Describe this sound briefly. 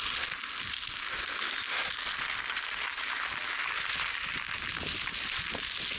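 Wind rushing over the microphone of a bicycle riding fast along a paved road, with a steady low rumble from the ride.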